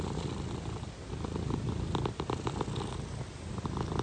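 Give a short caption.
Munchkin cat purring faintly and steadily.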